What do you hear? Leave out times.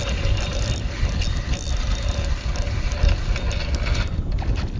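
Spinning reel cranked to retrieve line.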